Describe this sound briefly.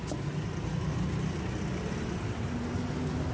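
Steady low engine-like rumble.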